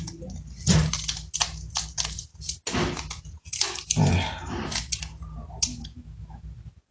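Irregular clicks, taps and rustles of hands opening a cardboard Yu-Gi-Oh deck box and handling the cards close to the microphone.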